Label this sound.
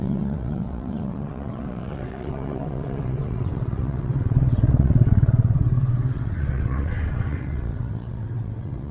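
motor vehicle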